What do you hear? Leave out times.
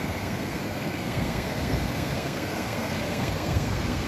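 Stream in monsoon spate rushing over rock slabs and shallow cascades.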